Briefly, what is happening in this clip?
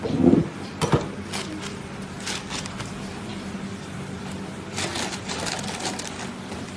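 Hand-handling of a crisp jian bing crepe and a paper bag: scattered sharp crackles and clicks as the crepe is folded on a bamboo mat.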